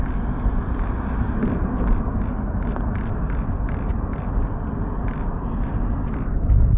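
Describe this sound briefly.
Road traffic on a highway: a steady background of passing cars.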